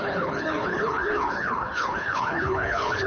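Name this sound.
siren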